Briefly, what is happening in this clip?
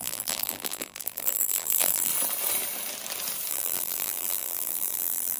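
A plastic bag of coffee beans crinkles as it is handled, and the beans clatter as they are poured.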